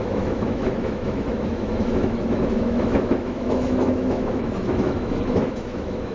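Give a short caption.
Taipei Metro rubber-tyred train running on its concrete guideway, heard from inside the car: a steady running rumble with the electric motors' whine. The whine holds one pitch for a while.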